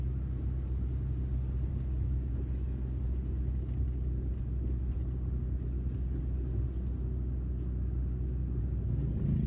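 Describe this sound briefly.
Car engine and road noise heard inside the cabin while driving.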